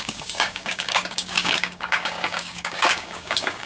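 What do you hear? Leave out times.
Clear plastic blister packaging of a small toy being pried and pulled open by hand, giving irregular crinkles and clicks.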